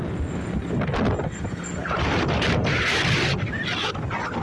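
Wind buffeting the microphone over the engine and road noise of a moving motorcycle, with stronger gusts of wind noise around two to three seconds in.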